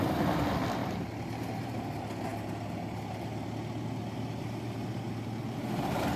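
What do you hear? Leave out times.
Mitsubishi Pajero SUV engine running under load as the front tyre turns on iron rails laid in a sandy rut.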